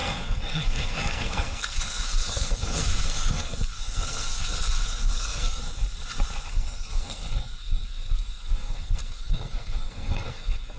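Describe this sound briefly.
Skis sliding and scraping over groomed snow on a downhill run, with wind rumbling on the microphone and a few short knocks.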